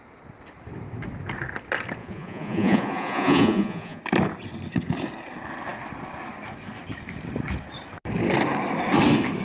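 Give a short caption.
Skateboard wheels rolling on concrete, broken by many sharp clacks of tail pops, board slaps and landings as tricks are tried.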